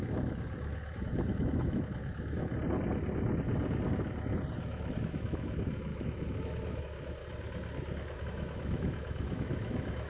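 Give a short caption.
Mahindra 475 DI tractor's four-cylinder diesel engine running steadily as the tractor drives with its mounted sugarcane harvester attachment.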